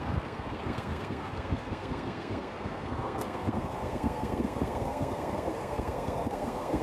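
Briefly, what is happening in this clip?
Vehicle driving on a rough unpaved dirt road: a steady rumble of tyres and road with fine rattling, mixed with wind buffeting the microphone, growing gradually louder.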